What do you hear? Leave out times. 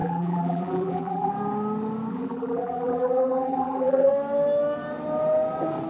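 DB Class 425 electric multiple unit's traction converter and motors whining as the train accelerates, heard from inside the passenger car.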